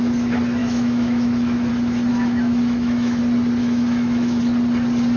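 A steady, even hum with a constant hiss behind it, and faint voices in the background.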